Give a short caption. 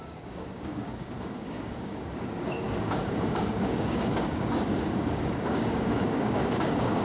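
R68 subway train moving along the platform: a steady rumble of wheels with clattering over rail joints.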